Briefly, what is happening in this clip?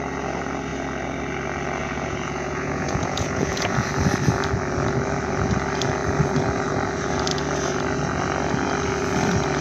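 Kitfox IV floatplane's engine and propeller running steadily at taxi power, growing louder as it nears.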